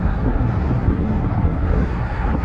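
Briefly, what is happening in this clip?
Steady wind rush buffeting an action camera's microphone on a bicycle moving at racing speed.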